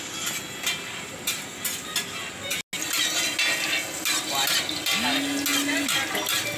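Martabak telur frying in oil on a wide flat iron pan, sizzling, with sharp clicks and scrapes from two metal spatulas turning it; this starts after a brief dropout about two and a half seconds in. In the second half, a low droning tone twice swells, holds for about a second and fades.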